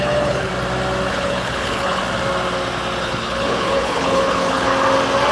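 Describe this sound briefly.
Cat 262D skid steer's diesel engine running as the machine drives, with a steady high whine over the engine note.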